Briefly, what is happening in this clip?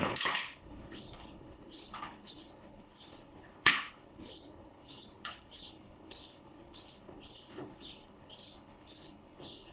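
Metal spoons clinking against a steel pot and tray a few times.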